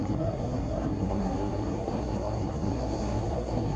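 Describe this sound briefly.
Homelite 33cc two-stroke chainsaw engine driving a bicycle, running hard with its pitch climbing slowly as the bike gains speed, with wind noise on the microphone.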